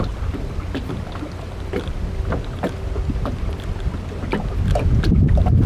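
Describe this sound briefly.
Low, steady rumbling noise with scattered light clicks and a faint hum.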